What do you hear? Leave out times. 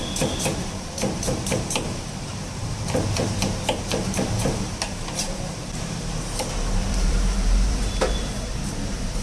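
Knife chopping vegetables on a wooden board.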